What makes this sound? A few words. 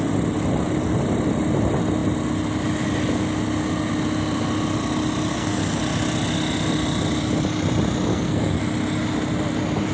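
vehicle engine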